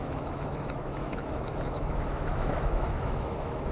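Steady wash of sea water sloshing close to the microphone, with a scatter of faint small clicks as a fish is worked free of a nylon gill net.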